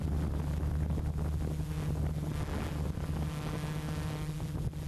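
Multirotor drone's electric motors and propellers running steadily in a hover, a loud even hum heard through the drone's own onboard camera, with wind rushing over the microphone.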